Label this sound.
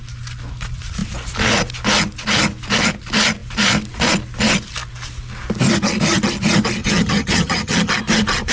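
hoof rasp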